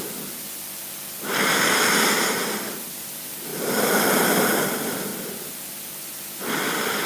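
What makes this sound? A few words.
breathing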